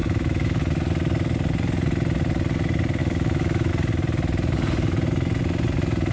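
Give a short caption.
Trail motorcycle engine running steadily at a fairly even speed.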